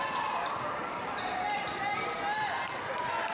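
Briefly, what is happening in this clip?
Basketball game sounds in a large echoing hall: overlapping voices of players and spectators with basketballs bouncing on the hardwood court.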